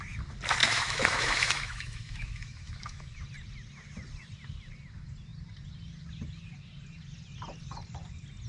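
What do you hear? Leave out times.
Water splashing and sloshing in a few short bursts, over a steady low rumble.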